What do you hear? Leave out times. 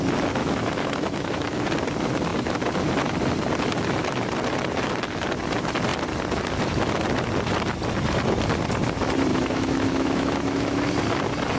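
Sport motorcycle engine running at a steady cruise under heavy wind noise on the microphone.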